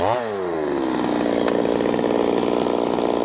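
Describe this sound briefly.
Top-handle chainsaw cutting through walnut limbs at full throttle, its engine pitch sagging and recovering as the chain loads up in the wood.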